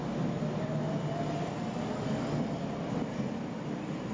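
Tokyo Metro Marunouchi Line subway train pulling out of an underground station and running away down the platform, with a continuous rumble of wheels on rails and a faint rising motor whine as it gathers speed.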